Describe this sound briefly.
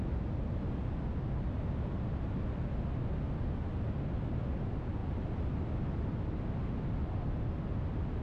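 Glacier-meltwater waterfall rushing: a loud, steady rush of falling water, strongest in the deep low end.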